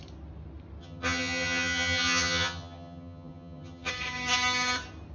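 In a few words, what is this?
ultrasonic cutter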